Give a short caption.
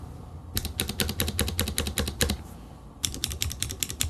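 Fast typing on a Vissles LP85 low-profile mechanical keyboard with clicky optical switches.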